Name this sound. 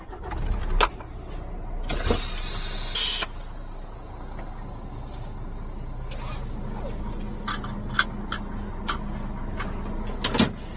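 truck engine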